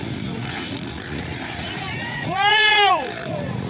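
Motocross dirt bikes running on the track, a steady engine drone, cut across a little past halfway by one loud, drawn-out shouted call from the announcer that rises and falls in pitch.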